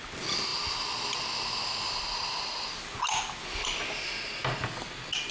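A long, slow sniff at a porcelain gaiwan lid, taking in the aroma of the brewed tea. It is followed by a few small, sharp porcelain clicks, the first with a brief ring, as the lid and gaiwan are handled.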